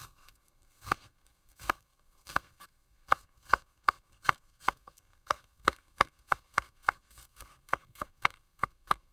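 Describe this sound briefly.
Kitchen knife chopping garlic and onion on a wooden cutting board: sharp strokes of the blade against the board, in quick, even runs with short pauses between them.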